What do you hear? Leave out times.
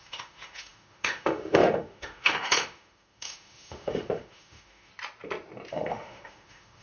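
Phillips screwdriver taking small screws out of a plastic walkie-talkie case.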